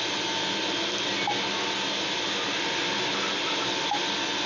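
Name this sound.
dripping water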